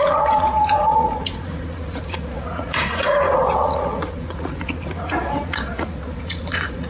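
Close-miked mouth sounds of a person eating soup vegetables from a spoon: a loud slurp in the first second, a sharp click about three seconds in followed by an appreciative hum, then soft chewing with scattered small clicks.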